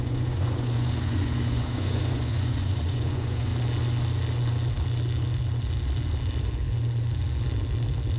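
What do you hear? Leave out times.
Kolb Mark III's Rotax 912 UL four-cylinder engine and pusher propeller running steadily in flight, a loud, constant low drone with no change in power.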